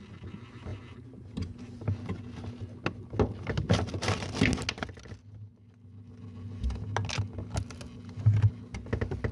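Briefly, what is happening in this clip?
A metal fork scraping and knocking against ice and the plastic ejector of a GE refrigerator's ice maker, prying at ice stuck in the mold.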